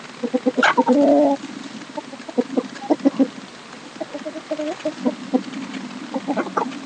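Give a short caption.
Chickens clucking close to the microphone in short, scattered calls.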